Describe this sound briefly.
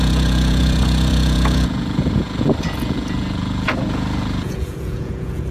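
Scattered clicks, knocks and rustles of a boat's bimini canvas, frame and lines being handled, over a steady low hum.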